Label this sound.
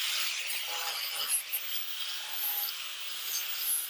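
angle grinder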